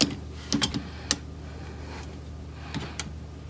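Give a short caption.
Hand ratchet clicking as the rear brake caliper bolts are snugged tight: scattered sharp metallic clicks at irregular intervals.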